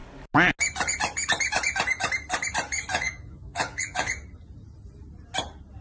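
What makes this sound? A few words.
squeaky toy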